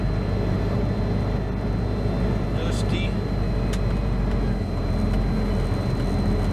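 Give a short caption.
Semi truck's diesel engine running at low speed, heard from inside the cab as a steady low rumble while the truck creeps and turns through a yard.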